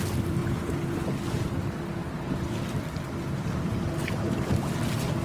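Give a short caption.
A small 5 hp outboard motor running steadily as the boat moves through choppy water, with wind buffeting the microphone and water splashing against the hull.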